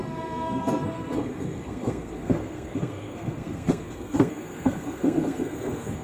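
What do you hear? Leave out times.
Train wheels clattering over rail joints and points, an irregular run of knocks, with brief high wheel squeals now and then.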